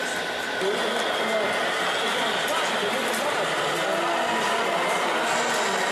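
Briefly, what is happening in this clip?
Scale RC trucks running on a dirt construction layout, a steady mechanical drive noise with some whine, over a background of people's voices.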